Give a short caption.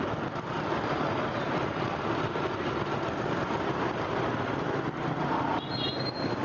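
Steady road traffic noise from a busy highway, heard while travelling along it.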